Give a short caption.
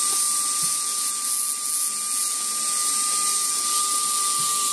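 Handheld mini grinder (rotary carving tool) with a small burr running at high speed while carving wood, giving a steady high whine that wavers only slightly as it works.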